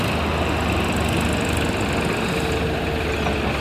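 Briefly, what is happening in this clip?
Diesel engines of a tracked excavator and farm tractors running steadily, with a held droning tone over the engine noise.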